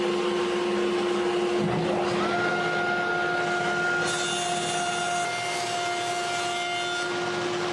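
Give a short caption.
Woodshop jointer running with a dust collector, a steady machine hum.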